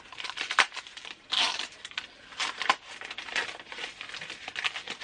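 Wrapping paper being torn and crumpled by hand as a small wrapped package is unwrapped, a dense run of rustling with sharp crackles.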